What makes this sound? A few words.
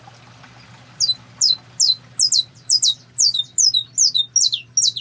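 finch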